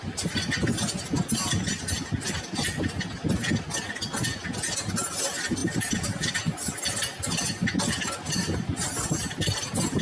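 Steel spatula stirring and tossing crisp fried gavvalu around a kadai, with quick irregular scrapes and clatters as the hard pieces knock against the pan.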